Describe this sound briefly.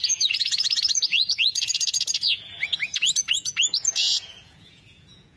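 Caged goldfinch singing: long phrases of rapid twittering trills and quick gliding notes, broken by short pauses.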